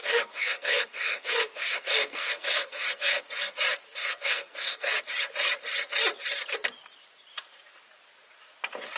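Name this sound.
hand saw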